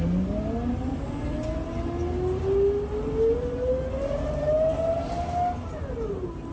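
Scania L94UB city bus accelerating, heard inside the passenger cabin: its engine and automatic-gearbox whine climbs steadily in pitch for about six seconds. Then the pitch drops sharply as the gearbox shifts up, and the climb starts again.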